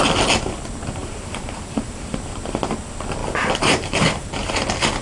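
A cat tearing and crinkling newspaper with its mouth: paper rustling and ripping in two main bursts, one just after the start and one about three and a half seconds in, with smaller crackles between.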